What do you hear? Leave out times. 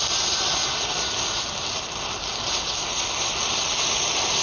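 Bundled safety match heads igniting one after another in a chain reaction.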